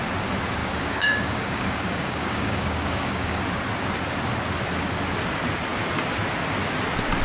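Steady background hiss with a single clink about a second in: a metal spoon striking the dish as rice is served, ringing briefly.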